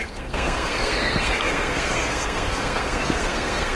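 Mountain morning ambience: a steady low hiss of open air, with a few faint bird chirps over it.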